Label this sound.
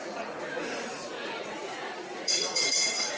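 bell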